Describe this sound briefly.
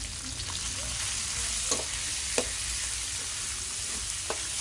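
Minced garlic sizzling in oil in a metal wok, with many sharp clicks of a spatula scraping and tapping the pan.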